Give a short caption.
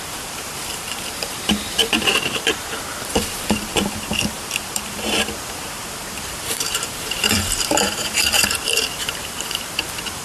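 Irregular light clicks, taps and cloth rustling from hands handling a 10-ounce silver bar and slipping it into a cotton drawstring pouch.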